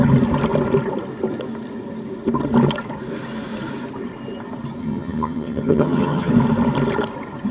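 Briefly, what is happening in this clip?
Scuba diver breathing through a regulator underwater.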